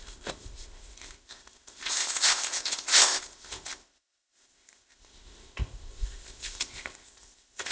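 A trading-card pack's wrapper is torn open about two seconds in, with a brief ripping rustle. A few seconds later the cards are handled and flipped through with light rustling and clicks.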